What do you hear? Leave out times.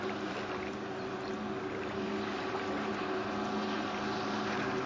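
115 hp Evinrude outboard motor on an Anytec 530 SPD boat running at speed in the distance, a steady drone.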